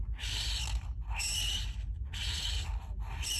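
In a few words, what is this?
marker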